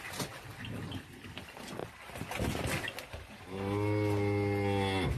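A black-and-white calf mooing once, a long steady call of about a second and a half in the second half, after a few faint knocks and shuffling.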